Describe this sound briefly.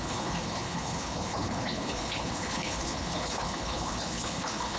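Kitchen tap running in a thin stream onto hands and eggs in a sink, with steady splashing and dripping as the eggs are washed. Scattered light clicks and knocks ride on top.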